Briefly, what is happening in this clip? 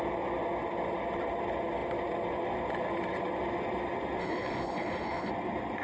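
Steady underwater noise picked up through a camera housing on a crab trap.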